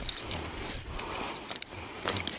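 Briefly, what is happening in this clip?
Rustling and handling noises from gear in a straw-floored hunting blind.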